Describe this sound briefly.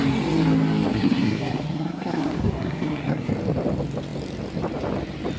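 Road traffic passing close by: a motor vehicle's engine note swells, rises a little in pitch and fades away, over a steady rumble of other traffic and tyre noise.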